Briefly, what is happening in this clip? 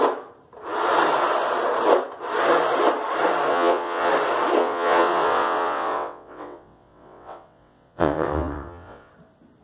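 Dry rubbing and scratching noise in long stretches with short breaks.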